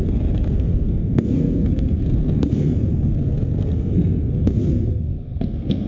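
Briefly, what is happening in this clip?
Aerial fireworks display: many shells bursting in quick, irregular succession, with sharp bangs over a steady low rumble.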